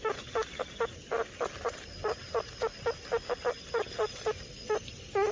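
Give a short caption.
Meerkats calling.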